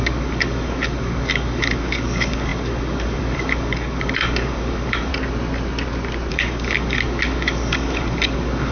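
Small precision hex screwdriver turning tiny screws out of a DJI Phantom 3 gimbal mount plate: irregular light clicks and scrapes of metal on metal, with a few sharper clicks, over a steady low hum.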